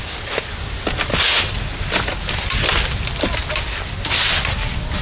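Gloved hands rummaging and scraping through soil in a metal wheelbarrow, with a few sharp knocks of potatoes dropped into a plastic crate in the middle of the stretch. A low wind rumble on the microphone runs underneath.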